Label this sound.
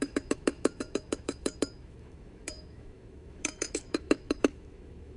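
tapping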